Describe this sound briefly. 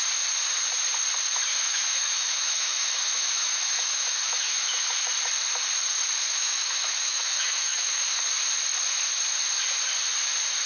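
Steady, high-pitched chorus of trilling insects.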